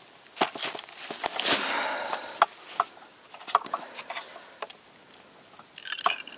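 Footsteps crunching irregularly on frozen, partly snow-covered ground, with sharp crunches and clicks. A brief higher-pitched squeak comes about six seconds in.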